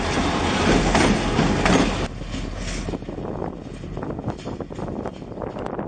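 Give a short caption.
Two CSX diesel locomotives passing close by, engines running, with wheels clicking over the rails.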